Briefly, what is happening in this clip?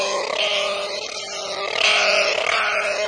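Domestic pigs grunting and squealing almost without pause, in wavering, drawn-out calls with a few short breaks.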